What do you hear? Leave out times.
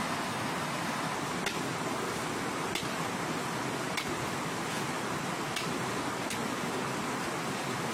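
A loud, even rushing noise of foliage being handled starts suddenly and fades to a steady background hiss. Later there are five sharp knife chops into taro corms.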